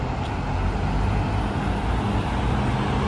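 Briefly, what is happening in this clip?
Road traffic noise with a motor vehicle's engine humming at a steady pitch, growing gradually louder.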